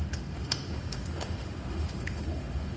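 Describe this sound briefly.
Close-up biting and chewing of crunchy chalk: irregular sharp crunches over a steady low chewing sound.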